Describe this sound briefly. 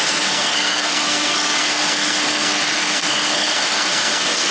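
Revotec 1040S automatic die-cutting press running.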